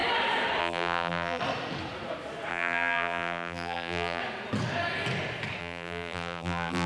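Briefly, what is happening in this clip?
Many players' voices and shouts echoing in a large sports hall, with balls bouncing and thudding on the floor now and then.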